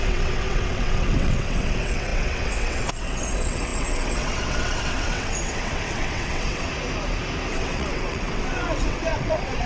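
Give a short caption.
Crowd and road noise.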